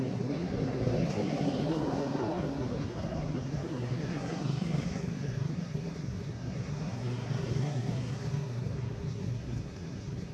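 A steady engine drone with a low hum, swelling and easing slightly every few seconds.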